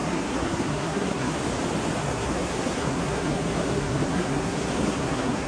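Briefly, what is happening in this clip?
Ocean surf breaking and washing up a beach in a rough, choppy sea.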